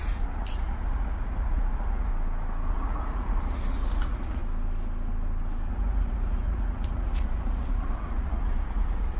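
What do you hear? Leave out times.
Steady low hum inside a DAF XF106 truck cab.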